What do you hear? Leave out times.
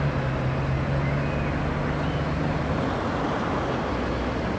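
An approaching locomotive-hauled freight train: a steady low locomotive drone and rumble.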